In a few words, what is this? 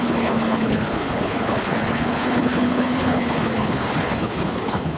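crane engine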